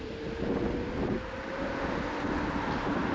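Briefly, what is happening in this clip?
Riding noise on a Lime electric scooter: wind buffeting the microphone and rumbling road noise.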